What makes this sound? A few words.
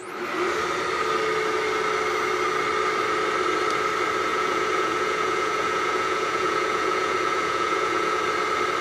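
lathe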